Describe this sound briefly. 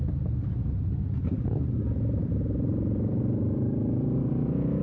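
Suzuki C50 Boulevard's V-twin engine, fitted with a Cobra aftermarket exhaust, running under way in traffic. The engine pitch rises and falls a few times as the bike speeds up and eases off.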